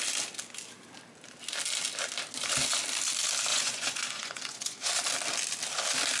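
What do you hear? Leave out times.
Thin clear plastic nursery pot being squeezed and crinkled by hand to loosen the root ball for repotting.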